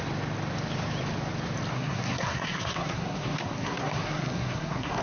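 Water splashing and trickling lightly at the side of a fishing boat as a large northern pike is released by hand, with a cluster of small splashes and drips about two to four seconds in, over a steady low hum.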